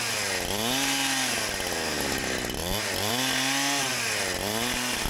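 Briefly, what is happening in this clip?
Holzfforma G372xp two-stroke chainsaw with a 28-inch bar and crosscut chain ripping lengthwise through a log to cut a thin board.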